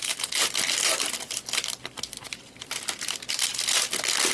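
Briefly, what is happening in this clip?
Panini Prizm football trading cards being handled and flipped through: a string of short crinkles and rustles as cards and their plastic slide against each other.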